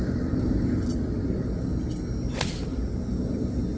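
Golf iron striking a ball off turf: one sharp crack about two and a half seconds in, over a low steady background rumble.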